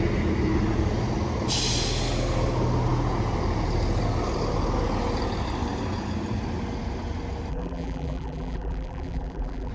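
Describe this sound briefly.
A diesel train running at the station.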